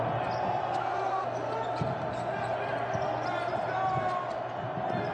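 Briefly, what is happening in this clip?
Court sound of a basketball game: the ball dribbled on the hardwood floor amid the short sharp noises of play, with players' voices calling out.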